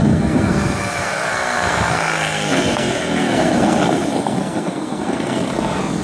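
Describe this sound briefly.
OS 160 two-stroke engine of a radio-control aerobatic model plane, throttled back as it lands and rolls out on grass.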